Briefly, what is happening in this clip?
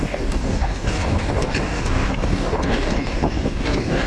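Mountain bike rolling fast down a rocky dirt trail: continuous tyre rumble and bike rattle with frequent small knocks, under wind noise on the camera's microphone.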